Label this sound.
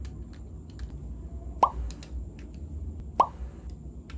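water drop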